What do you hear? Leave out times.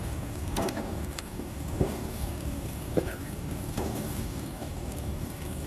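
Grilled vegetables sizzling steadily on a grill grate while metal tongs click and clack against the grate and a stainless steel pan as the pieces are lifted off, with frequent sharp clicks over the sizzle.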